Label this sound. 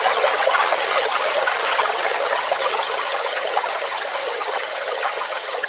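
river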